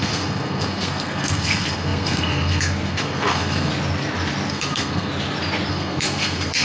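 Cowpea (kunde) leaves being plucked and snapped off their stems by hand: irregular small snaps, sharper ones near the end, over a faint steady hum.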